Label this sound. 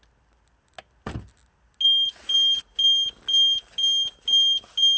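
car alarm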